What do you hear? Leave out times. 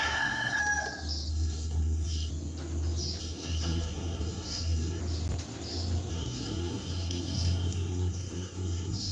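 Small caged parrots, lovebirds and a budgie, chirping in quick, high, repeated notes.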